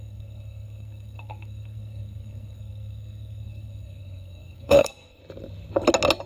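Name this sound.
air rifle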